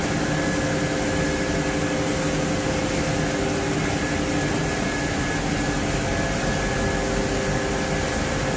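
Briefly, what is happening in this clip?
Pellet production line running steadily: a constant machinery drone from its motors and fans, with several steady hums and a high whine on top.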